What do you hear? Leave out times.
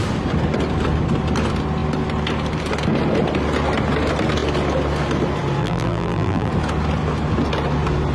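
Car crusher running steadily as its press flattens two stacked cars, with a constant machine hum under many sharp cracks and snaps of buckling metal and breaking glass.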